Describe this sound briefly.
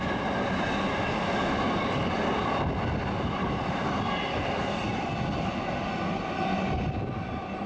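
Container freight train wagons rolling past on the rails, a steady loud rumble with thin steady wheel squeal from the curve.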